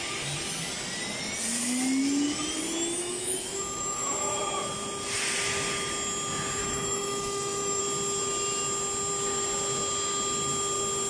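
CNC router spindle spinning up with a rising whine about a second in, then running at a steady high-pitched whine as it cuts. Short whooshing noises come near the start, about five seconds in and near the end.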